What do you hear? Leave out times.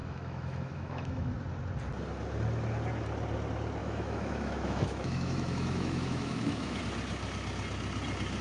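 JCB 3DX backhoe loader's diesel engine running under load.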